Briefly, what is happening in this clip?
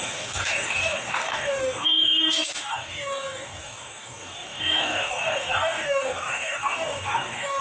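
Voices talking in the background, with small clicks of metal parts being handled.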